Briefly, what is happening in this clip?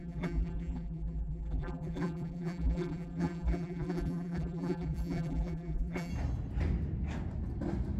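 Freight train of covered hopper cars rolling past at close range: a steady rumble of steel wheels on rail, with a rapid, irregular clatter of clicks as the trucks cross the intersecting rails.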